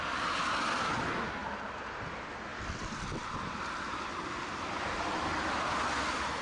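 Road traffic: cars passing close by on a multi-lane road, their tyres and engines making a steady hiss that swells as each car goes by, once at the start and again near the end.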